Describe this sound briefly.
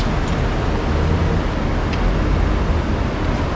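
City street traffic.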